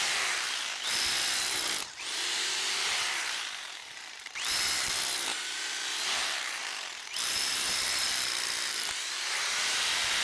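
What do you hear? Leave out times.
DeWalt hammer drill with a long bit drilling into rocky ground.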